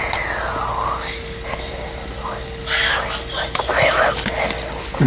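Soft whispering, with a couple of sharp clicks.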